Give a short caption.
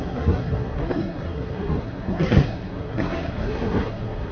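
Cabin running noise of the JR East KiHa 110 diesel railcar KiHa 110-135 under way: a steady low rumble from its DMF14HZA diesel engine and running gear, with the wheels clacking over rail joints.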